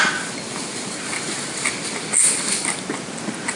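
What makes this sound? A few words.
lamb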